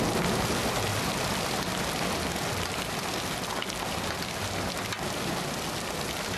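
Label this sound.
rain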